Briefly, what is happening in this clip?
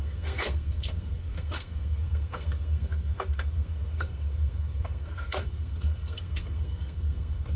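Irregular small clicks and ticks of fingernails picking tape off the plastic embroidery arm of a Brother SE350 embroidery machine, over a steady low hum.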